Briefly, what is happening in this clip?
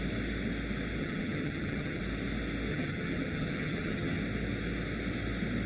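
Peterbilt 579's Paccar MX 12.9-litre diesel engine running at idle.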